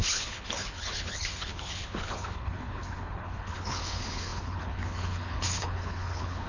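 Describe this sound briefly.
Wind rumbling on the microphone.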